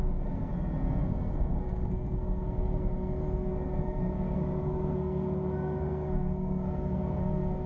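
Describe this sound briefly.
Excavator engine and hydraulics running steadily, heard from inside the closed cab, with a steady whine over the engine.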